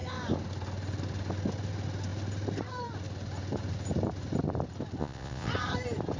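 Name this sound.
shouting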